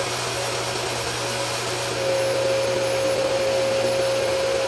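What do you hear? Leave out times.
Hoover Power Dash Pet Go portable carpet cleaner running steadily, its hand tool working through the wool pile of a sheepskin rug.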